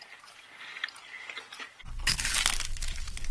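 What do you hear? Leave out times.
Close-miked biting and chewing of square pan pizza with a crisp crust.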